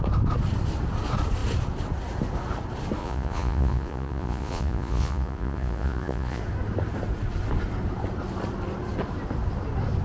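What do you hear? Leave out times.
Outdoor ambience recorded while walking.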